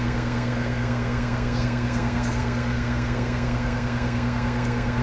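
Steady low hum over faint hiss, with a few faint short ticks about one and a half seconds in and again near the end.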